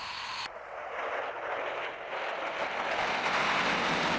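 Fighter jet engine noise, a steady rushing roar. About a second in it cuts to a louder, fuller rush that builds slightly.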